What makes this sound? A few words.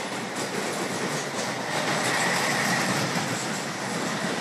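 roller coaster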